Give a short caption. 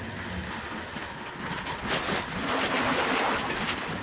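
Sectional garage door rolling open on its tracks.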